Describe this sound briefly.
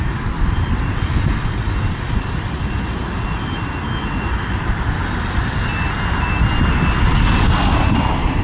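A Tyne and Wear Metro train rumbles over a level crossing while the crossing's warning alarm sounds in alternating tones.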